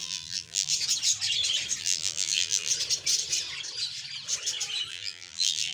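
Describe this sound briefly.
A colony of budgerigars chattering, many birds calling at once in a continuous stream of quick chirps and warbles.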